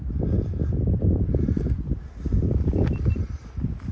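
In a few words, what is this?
wind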